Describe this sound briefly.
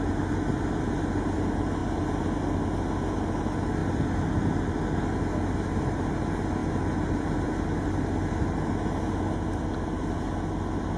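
Truck crane's diesel engine running steadily, with no change in speed.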